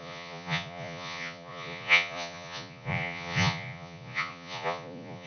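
A person chewing gummy candies: wet mouth clicks and smacks with a few short low grunts, while the plastic candy bag crinkles in his hands.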